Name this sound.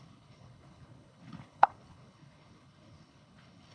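knock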